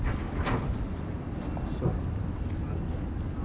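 Wind buffeting the microphone, a steady low rumble, with a few brief voice sounds over it.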